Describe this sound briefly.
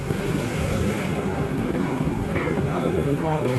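Steady drone and hum of factory machinery on an assembly floor.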